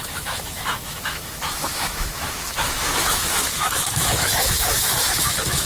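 Puppies playing on grass: faint short puffs of dogs panting and scuffling, with a louder rustling stretch from about three to five seconds in.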